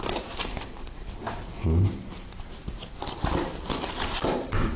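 A deck of tarot cards being shuffled and handled: papery rustling with short, sharp card snaps, coming more often in the second half.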